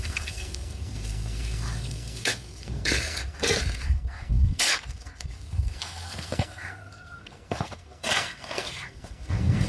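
A hand trowel scraping and knocking against a pan and a plastic bucket while cement is scooped and stirred into water, heard as a handful of sharp scrapes and clunks, with a steady low rumble at the start and again near the end.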